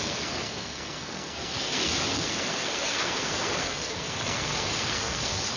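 Heavy surf and wind: loud waves breaking and rushing in a dense, steady wash that eases slightly about one and a half seconds in and then swells again.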